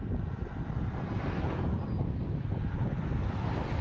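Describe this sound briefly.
Freight train's tank cars and hoppers rolling along the rails, a steady low rumble, with wind buffeting the microphone.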